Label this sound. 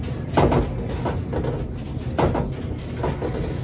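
spoon stirring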